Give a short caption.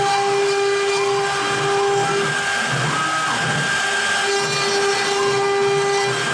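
CNC router spindle running steadily while its V-bit engraves into an oak board, a high whine with the rough noise of the cut beneath it.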